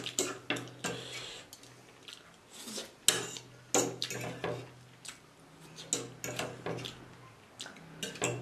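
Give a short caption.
Metal fork and spoon clinking and scraping against a ceramic plate, in irregular repeated strokes, as the last noodles are gathered up.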